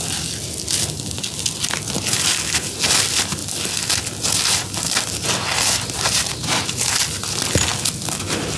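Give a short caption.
Dry, grainy charcoal cakes crushed and crumbled in bare hands, a dense crackling crunch of breaking grains with powder and crumbs sifting onto loose grit.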